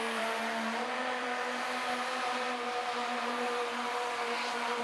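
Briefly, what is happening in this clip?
Diesel four-wheel-drive pickup truck's engine at full throttle, held at high revs while it pulls a weight-transfer sled.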